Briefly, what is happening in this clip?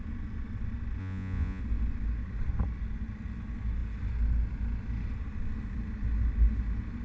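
Motorcycle engine running while riding along a street, under a heavy, fluctuating low rumble of wind on the microphone.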